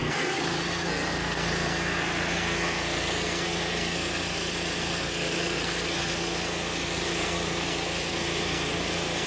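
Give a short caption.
DuroMax gasoline engine running steadily at speed, driving a 4,000 psi, 4 gpm pressure-washer pump under load through a test-stand nozzle, with water hissing from the spray.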